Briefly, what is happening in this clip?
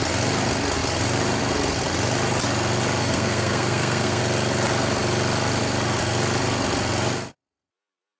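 Small gasoline engine of a hydraulic log splitter running.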